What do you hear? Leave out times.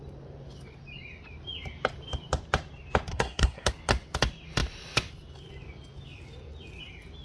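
Claw hammer driving nails through vinyl siding into the wood wall behind: quick runs of sharp blows, one nail after another.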